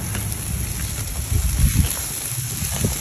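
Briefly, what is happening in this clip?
Steaks sizzling on the wire grate of a red oak chunk-wood grill, with a couple of faint crackles from the fire and a low, uneven rumble of wind on the microphone.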